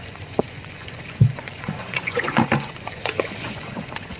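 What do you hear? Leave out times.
Small, irregular splashes and sloshes in a shallow, muddy trickle of water, with a few sharper splashes among them.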